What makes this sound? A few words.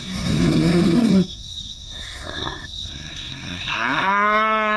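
cattle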